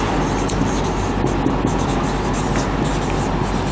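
Marker pen writing faintly on a whiteboard, its tip scratching across the board, with a few small ticks about one and a half seconds in.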